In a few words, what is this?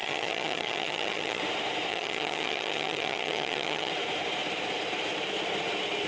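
machinery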